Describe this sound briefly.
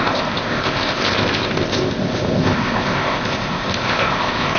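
Cyrusher Ranger electric bike riding over a bumpy woodland dirt trail: tyre noise with many sharp knocks and rattles from the bike jolting over the ground.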